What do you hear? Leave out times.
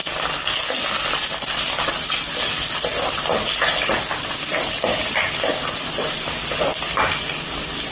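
Chopped shallots, garlic, ginger, green chillies and curry leaves sizzling in hot coconut oil in a clay pot, with the steady hiss broken by irregular scrapes and taps of a wooden spatula stirring them against the pot.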